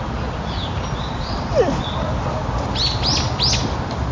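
Birds chirping faintly: a few short, high calls that drop in pitch, with a quick run of three about three seconds in, over a low steady outdoor rumble.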